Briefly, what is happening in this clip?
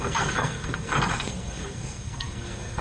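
Handling noise of track bar parts at a bench vise: scattered light clicks and knocks as a metal sleeve is fitted into a polyurethane bushing in the bar's end.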